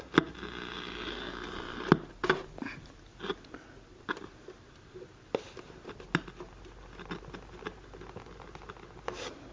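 Scattered clicks and scrapes of a hand turning the tuning knob of a Zenith A-410-L solid-state FM/AM table radio, with a short stretch of static from its speaker near the start. No station comes in on the FM band, which the owner takes to mean the FM section is not working.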